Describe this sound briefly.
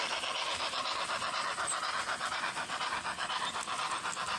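Model goods train running past on the layout's track, its wheels rattling rapidly over the rails.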